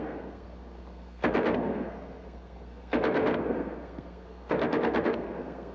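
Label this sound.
submachine gun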